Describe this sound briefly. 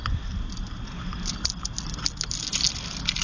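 A steady low rumble with scattered small clicks and scrapes: a lipless crankbait's treble hooks being worked free of a largemouth bass's mouth.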